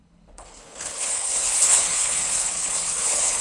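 Brother KH930 knitting machine carriage pushed across the needle bed in one pass, knitting a row: a steady, even mechanical noise that starts just under half a second in and stops sharply just before the end as the carriage reaches the end of the bed.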